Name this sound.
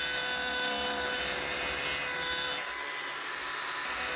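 chainsaw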